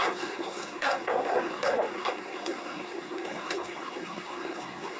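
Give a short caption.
A metal utensil scraping and knocking on a nonstick tawa as a toasted sandwich is turned over and lifted off.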